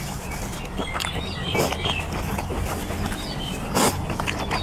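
Mouth sounds of a man eating chilli-drenched squid: scattered wet mouth clicks, and sniffling into a tissue early on. About four seconds in comes a short, sharp breath blown out through pursed lips, the loudest sound.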